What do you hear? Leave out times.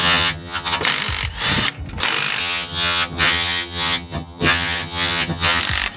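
Impact wrench working the wheel's lug bolts in a run of short bursts, its motor spinning up and down between each, loosening them to take the wheel off.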